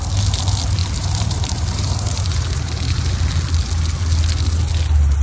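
Garden hose spraying water onto plants, a steady hiss that stops about five seconds in, over a low steady hum.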